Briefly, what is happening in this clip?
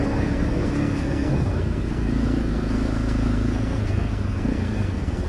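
Single-cylinder trail motorcycle engine running while the bike is ridden over a rough dirt and stone track.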